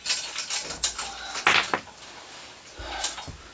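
A few sharp metallic clicks and clinks from handling the bike trailer's metal frame and small wheel-retaining clips, the loudest about one and a half seconds in, with a couple of faint knocks near the end.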